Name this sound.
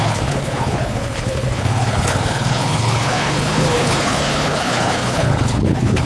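vehicle engine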